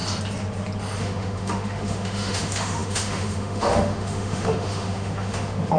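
Small chihuahua puppy giving two short, high little barks, about three and a half and five and a half seconds in, the second louder, over a steady low hum.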